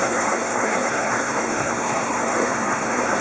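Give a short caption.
Geyser fountain's water jets spraying up and splashing onto rocks: a steady rushing hiss.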